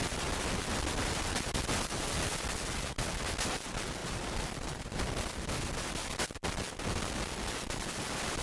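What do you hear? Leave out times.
Hurricane-force wind blasting the microphone: a loud, steady rush of noise broken by frequent crackling pops, with the surf of the storm surge washing underneath.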